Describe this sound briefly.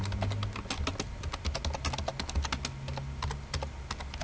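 Typing on a computer keyboard.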